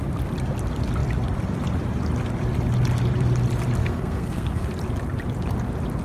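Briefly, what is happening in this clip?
Small wind-driven ripples lapping and splashing among sticks and leaves at a pond's edge.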